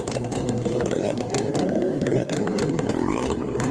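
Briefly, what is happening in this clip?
Several motorcycle engines running loud.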